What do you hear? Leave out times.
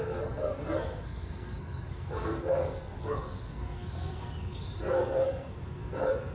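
Dogs barking and yipping in several short runs of barks, over a steady low rumble.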